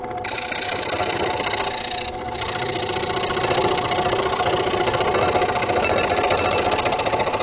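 Scroll saw running, its blade stroking rapidly up and down as it cuts through thin wood; the sound comes in suddenly about half a second in.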